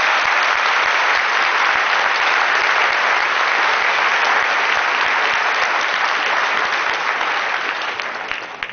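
Large audience applauding, a dense steady clapping that fades away near the end.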